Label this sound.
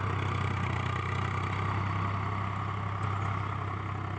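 tractor engine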